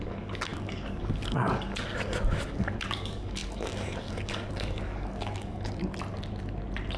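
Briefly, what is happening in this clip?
People eating pork leg curry with their hands.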